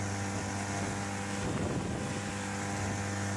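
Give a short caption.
25 hp outboard motor on a jon boat.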